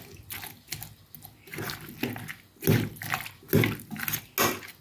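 Chopped vegetable salad with sour cream being stirred in a stainless steel pot: irregular wet squelches and knocks, louder and more frequent from about three seconds in.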